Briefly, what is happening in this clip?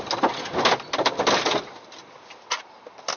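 Vehicle collision.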